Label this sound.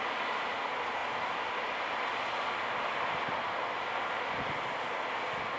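maintenance vehicle engine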